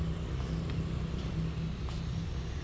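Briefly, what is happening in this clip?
Steady low engine rumble with a few light clicks.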